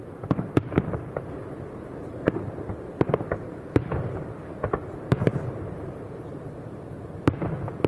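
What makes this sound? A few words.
fireworks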